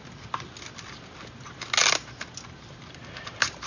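Hands handling an RC car's wiring and parts: a few light clicks and one short rustling scrape about two seconds in.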